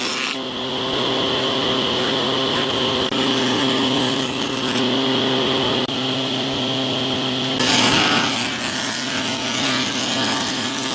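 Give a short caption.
Jointer running, its cutterhead planing pallet-wood boards as they are pushed across the bed over the steady hum of the machine's motor.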